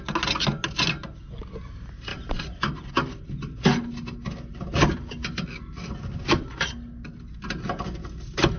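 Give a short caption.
Irregular scraping and clicking of a screwdriver and fingers working at silicone sealant smeared over a gas pack's rusted heat exchanger openings, metal scraping on metal.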